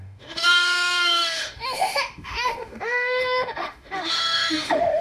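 Baby goat bleating repeatedly: one long call starting about half a second in, then several shorter ones.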